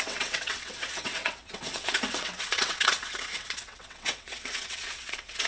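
Hands rummaging through plastic-wrapped snacks in a cardboard box, the wrappers rustling and crinkling with irregular small clicks.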